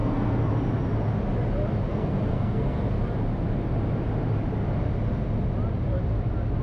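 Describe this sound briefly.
Engine and propeller of a single-engine high-wing jump plane running steadily in flight, heard inside the cabin as a loud steady drone with a low hum and wind rush.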